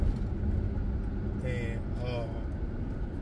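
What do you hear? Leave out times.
Steady low drone of a Chevrolet Tahoe PPV's V8 engine and tyres, heard from inside the cabin while cruising along a city street.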